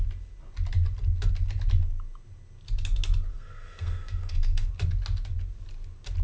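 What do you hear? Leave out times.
Typing on a computer keyboard: keystrokes come in several short bursts with pauses between them, each with a low thud beneath the clicks.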